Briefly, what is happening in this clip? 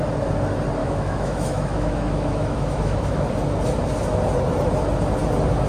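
Steady running noise inside a carriage of an MTR Island Line Q-Train, the CRRC Qingdao Sifang-built stock, under way: a constant rumble with a faint steady hum.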